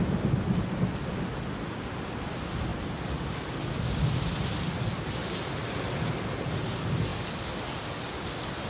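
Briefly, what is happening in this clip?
Heavy rain pouring in a severe thunderstorm, with strong wind gusting in low rumbles.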